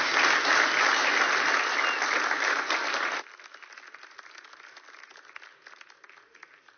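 Audience applauding, a dense clapping that stops abruptly about three and a half seconds in, leaving only faint scattered clicks that fade away.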